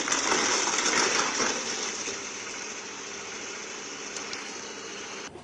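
Mini excavator's engine running as the machine tips over onto its side, a dense noisy mechanical rumble loudest in the first second or two and then settling lower. It cuts off abruptly shortly before the end.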